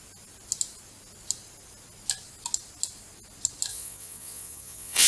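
Computer mouse clicking about ten times at an uneven pace while nodes are placed and connected in Blender, followed about four and a half seconds in by one short, loud burst of noise.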